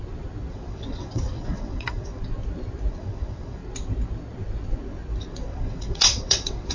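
Hands handling a small plastic switch part and its wires from a disassembled cordless drill: faint ticks, then two sharp clicks about six seconds in, the first the loudest.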